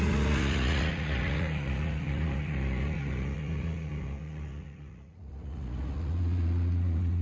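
Square-body Chevy K5 Blazer's engine revving hard under load as it climbs a steep snow slope, its pitch rising and then holding steady. About five and a half seconds in it fades and a second Chevy SUV's engine takes over, running steady under load on the climb.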